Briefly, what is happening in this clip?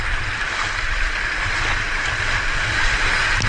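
Rushing whitewater and splashing around a kayak running a rapid, with the paddle working the water.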